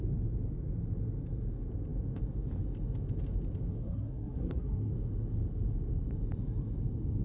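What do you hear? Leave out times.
Steady low rumble of road and engine noise inside a moving car's cabin.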